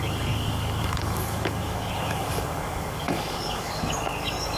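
Outdoor ambience: a steady low hum with faint high chirps, like birds, and one sharp click about three seconds in, the loudest sound, with a softer click about a second later.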